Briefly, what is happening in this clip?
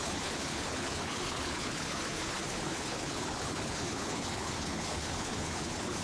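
Waterfall rushing steadily: the Alb stream cascading through its gorge at the Menzenschwand waterfall.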